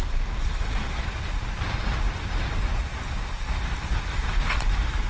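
Wind buffeting the microphone of a bike-mounted camera while riding a road bike, a steady low rumble with tyre noise from the tarmac. A low bump right at the start and a short sharp click about four and a half seconds in.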